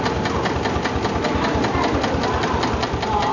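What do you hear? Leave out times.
Sailmaster 366-76-12 heavy-duty industrial zigzag sewing machine running steadily.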